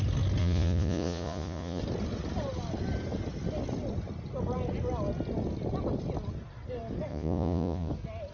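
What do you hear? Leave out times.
Red aerobatic biplane's piston engine and propeller running at taxi power.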